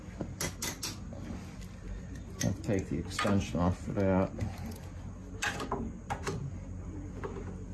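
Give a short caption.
Socket ratchet clicking in quick runs as the 13 mm intake manifold bolts of a VW Beetle 1600 engine are worked loose, with the clack of the socket and tools being handled.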